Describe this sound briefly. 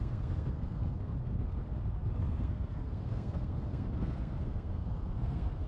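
Steady low road and wind noise from a car driving along a paved highway.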